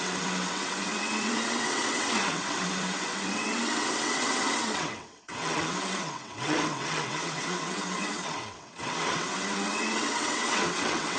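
Countertop blender motor running on a thick smoothie, its pitch sagging and recovering as it churns. It cuts off briefly twice, about five and a half and eight and a half seconds in, and starts again: this blender has to be run in spurts, switched on and off.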